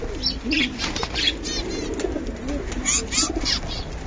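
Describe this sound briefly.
Domestic pigeons cooing, with quick high chirps from small cage birds scattered over the cooing.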